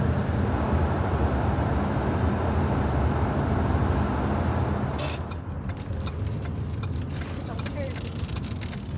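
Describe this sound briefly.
Car cabin road and engine noise while driving at highway speed.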